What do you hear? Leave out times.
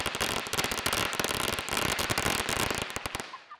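A string of firecrackers going off on pavement.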